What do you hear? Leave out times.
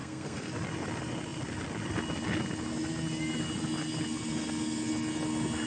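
Speedboat engine running steadily under way, a constant drone.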